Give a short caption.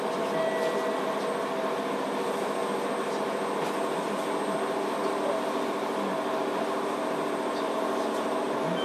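Steady interior hum of a JR Kyushu 305 series electric train car standing before departure, with several steady tones and no motor whine rising or falling.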